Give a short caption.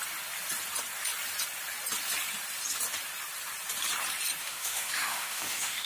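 Snails in their shells and vegetable chunks frying in oil in a metal wok, sizzling steadily while a metal spatula stirs them, with frequent scrapes and clicks against the pan.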